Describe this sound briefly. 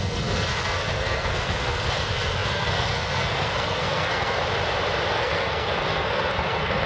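A C-17 Globemaster III's four Pratt & Whitney F117 turbofans during a landing: a turbine whine bending in pitch as the aircraft passes.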